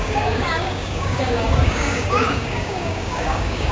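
A young child's voice and background chatter of people in a café.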